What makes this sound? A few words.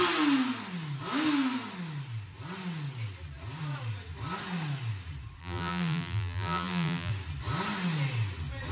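motorcycle engine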